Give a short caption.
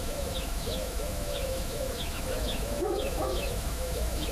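Birds calling: a steady run of low, repeated arching notes, with short high chirps scattered over it and a few louder bursts of calling.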